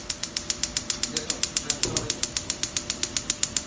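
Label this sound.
stove igniter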